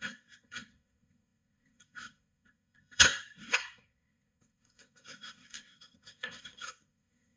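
A flat metal tool scraping rust from the steel tank of an old air compressor around a rusted pipe joint: a few short scratchy strokes, a sharp loud knock about three seconds in, then a run of quicker scrapes.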